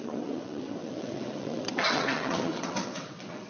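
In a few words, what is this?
bowling ball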